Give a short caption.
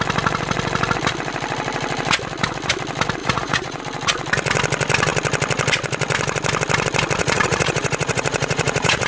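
1937 Petter M type single-cylinder two-stroke petrol stationary engine running steadily, a rapid even beat of firing strokes.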